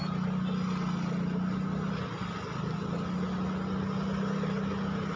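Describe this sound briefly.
A motorcycle engine runs steadily while riding through city traffic, under a constant rush of road noise.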